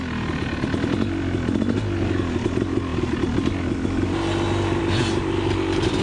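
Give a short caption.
KTM two-stroke dirt bike engine revving up and down again and again as the bike is ridden.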